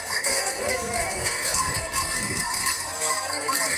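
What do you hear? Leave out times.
A flock of white domestic ducks calling and quacking as they are herded along on foot, with a bell ringing over them.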